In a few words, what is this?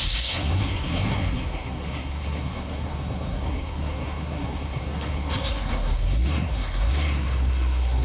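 truck engine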